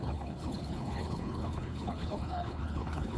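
Police sirens sweeping quickly up and down, two or more overlapping, heard from inside a car's cabin over steady engine and road rumble.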